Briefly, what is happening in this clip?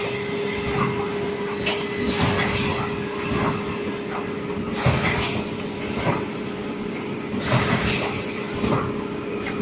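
Automatic tea bag packing machine running.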